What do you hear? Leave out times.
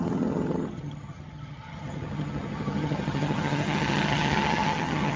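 Big decorated trucks' diesel engines running as they roll slowly toward the camera.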